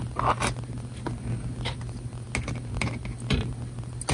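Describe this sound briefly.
Small scratches and clicks from fingers and tools handling fine rigging thread on a plastic ship model.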